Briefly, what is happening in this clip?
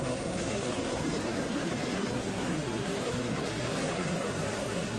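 Loaded double-stack intermodal freight cars roll past, the wheels making a steady, loud noise on the rails.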